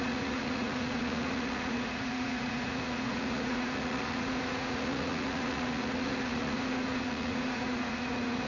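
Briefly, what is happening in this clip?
E-flite 450 brushless electric motor (860 kV) spinning a 10x5 propeller, heard from on board the plane: a steady buzzing drone over a rush of passing air.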